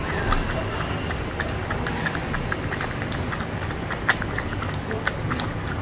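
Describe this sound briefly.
Cats eating soft dried-pollack pieces in broth from small ceramic bowls: quiet wet chewing, with many small irregular clicks and a few sharper ones.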